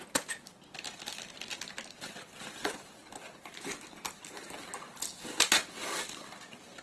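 A cardboard box being handled: irregular rustling and crinkling, with scattered sharp taps and clacks, the loudest a quick cluster about five and a half seconds in.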